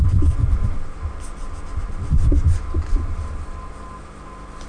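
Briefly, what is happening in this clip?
Paintbrush working acrylic paint onto a sketchbook page.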